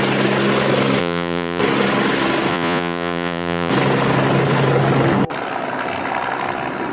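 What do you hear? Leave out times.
Light helicopter hovering low, its rotor and engine running steadily with a steady high whine above the rotor noise.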